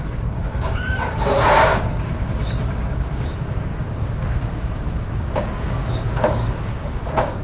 Fuh-Hsing Primary School, Kaohsiung - playing games
next to Primary school, Students are playing games, Standing under a big tree.Sony PCM D50
5 April 2012, 15:14